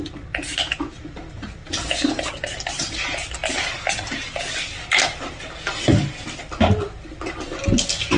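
Several quick hissing spritzes from a small pump-spray perfume bottle, among clicks and knocks as the cap and bottle are handled.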